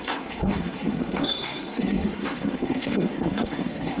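Scattered light knocks and taps, with one sharper, deeper thud about half a second in, and a brief faint high whistle about one and a half seconds in.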